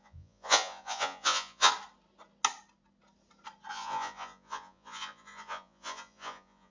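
Kitchen scissors cutting through the thin aluminium wall of an empty drinks can: a run of sharp, irregular snips with faint crinkling of the metal between them.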